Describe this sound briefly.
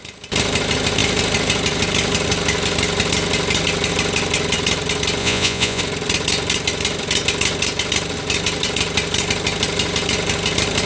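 An engine running steadily at idle with a fast, even pulse.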